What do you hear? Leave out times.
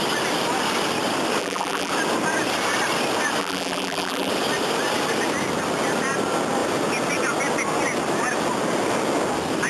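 Airflow buffeting the microphone during a paragliding flight: a steady loud rush.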